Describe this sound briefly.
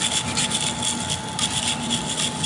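A gun-cleaning brush scrubbing the solvent-wet front of a Smith & Wesson Model 10 revolver's cylinder to loosen fouling. It makes a quick, irregular run of short scratchy back-and-forth strokes.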